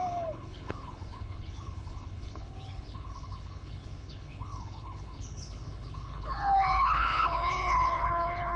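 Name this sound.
vocal cry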